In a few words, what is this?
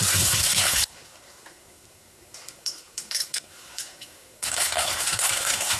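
whisk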